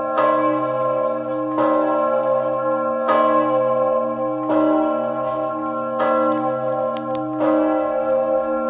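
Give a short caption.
Augustin.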